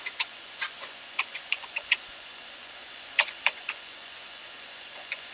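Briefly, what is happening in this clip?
Computer keyboard being typed on: an irregular run of faint key clicks.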